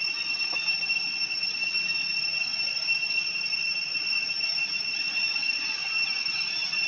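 Steady high-pitched insect drone, an unbroken whine on a couple of high pitches that holds level throughout.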